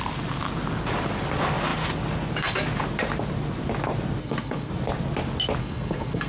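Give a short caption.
A drink poured from a bottle into a glass.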